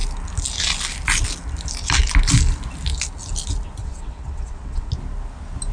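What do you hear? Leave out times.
Boiled potatoes being mashed with a stainless-steel potato masher in a glass bowl.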